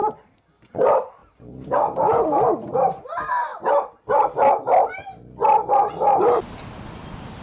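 Dog barking repeatedly in short bursts at a cat outside the window, with a few higher rising yelps among the barks; the barking stops abruptly about six and a half seconds in.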